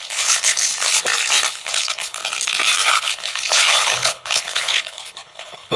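Foil trading-card pack wrapper crinkling and tearing as it is opened by hand, a run of dense crackling that lasts about five seconds.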